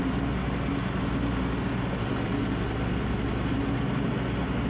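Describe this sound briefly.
Engines and machinery running steadily with a low hum, the sound changing abruptly several times.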